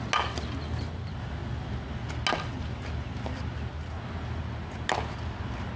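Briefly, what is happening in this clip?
Softball bat striking softballs in batting practice.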